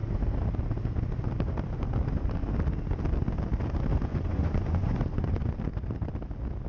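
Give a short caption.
Wind buffeting the microphone of a camera mounted on the outside of a Subaru WRX driven at speed, with the car's turbocharged flat-four engine and tyres running underneath, the engine note rising and falling.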